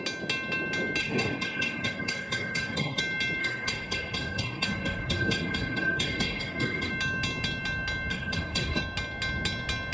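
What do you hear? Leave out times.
Western Cullen Hayes mechanical level-crossing bell ringing in rapid, even strokes while the crossing signals are active, over a low background rumble.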